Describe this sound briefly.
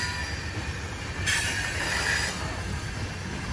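Loaded coal hopper cars of a CSX freight train rolling steadily past, their steel wheels rumbling on the rails. A high-pitched wheel squeal comes and goes in stretches.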